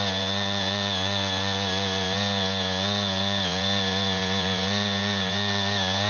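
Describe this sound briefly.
Small engine of a CY80 walk-behind power tiller running at high speed as its tines churn through clods of soil, the note wavering constantly.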